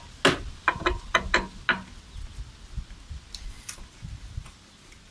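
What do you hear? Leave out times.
Metal-on-metal clicks of a hand wrench working the nuts on a walk-behind tractor's sickle-bar mower while its hold-down clips are undone.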